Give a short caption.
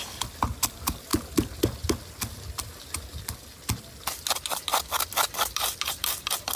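Garlic and chilies pounded in a small wooden mortar.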